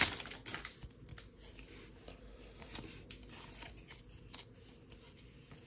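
Plastic trading-card pack wrapper crinkling loudly as it comes free at the start, then the soft, faint clicks and slides of baseball cards being thumbed one by one from the front of the stack to the back.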